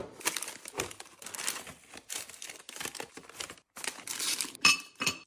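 Small foil bags of chips crinkling and rustling as they are piled into a ceramic bowl, with sharp clinks of the bowl, one ringing briefly near the end. A short rising vocal exclamation closes it.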